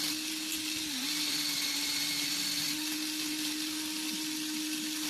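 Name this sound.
drill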